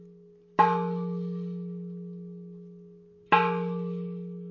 hoscheid, sound object, forest gong - hoscheid, sound object, forestgong
At the Hoscheid Klangwanderweg - sentier sonore, deep in the forest you can find this sound object by Michael Bradke entitled Wald Orgel.
Its a steel tube hanging between two trees, that can be played with a wooden panel.
Hoscheid, Klangobjekt, Waldgong
Auf dem Klangwanderweg von Hoscheid. Tief im Wald ist dieses Klangobjekt von Michael Bradke mit dem Titel Waldgong zu finden. Es ist eine gestimmte Stahlröhre, die zwischen zwei Bäumen hängt und mit einem hölzernen Stock gespielt wird.
Mehr Informationen über den Klangwanderweg von Hoscheid finden Sie unter:
Hoscheid, élément sonore, gong sylvestre
Cet objet de Michael Bradke intitulé le Gong Sylvestre se trouve sur le Sentier Sonore de Hoscheid, profondément enfoncé dans la forêt. Il se présente sous la forme d’un tube suspendu entre deux arbres que l’on fait sonner à l’aide d’un morceau de bois.
Informations supplémentaires sur le Sentier Sonore de Hoscheid disponibles ici :
Hoscheid, Luxembourg